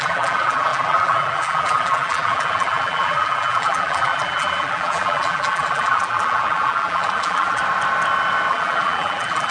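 HO-scale model coal train's hopper cars rolling along the layout track: a steady rolling hum with many small irregular clicks as the wheels pass over the rail joints.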